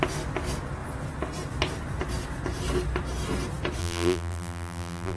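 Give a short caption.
Chalk writing on a chalkboard: short scratching strokes and light taps of the chalk as numbers and symbols are written.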